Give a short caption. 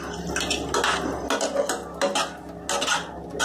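Spatula stirring a thick sauce with chicken pieces in a metal wok, scraping and knocking against the pan in about ten irregular strokes.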